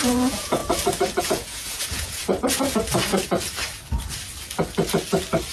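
Wyandotte chickens clucking: a short drawn-out note near the start, then three quick runs of rapid clucks, about eight a second.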